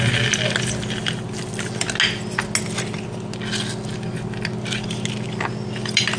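A few sharp clicks and light taps as a hand-held lever lime squeezer is worked over a metal salad bowl, over a steady low hum.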